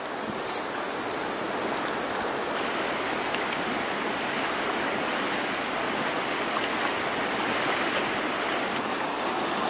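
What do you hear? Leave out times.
Shallow mountain stream running over stones.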